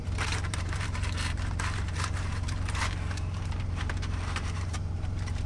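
Aluminum foil crinkling and crackling in irregular bursts as it is peeled off a covered bowl and crumpled by hand, over a steady low hum.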